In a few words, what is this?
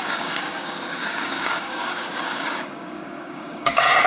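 pepper mill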